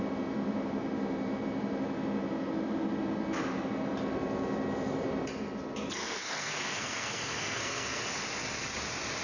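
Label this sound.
welding arc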